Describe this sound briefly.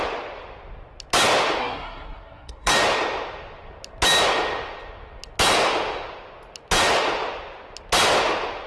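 Nickel-boron coated Glock 19 9mm pistol firing ten shots.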